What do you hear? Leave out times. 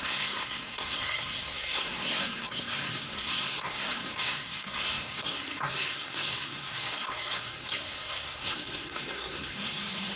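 Cubes of steak sizzling in a frying pan while being stir-fried with a spatula, the spatula knocking and scraping against the pan in frequent irregular clicks over a steady sizzle.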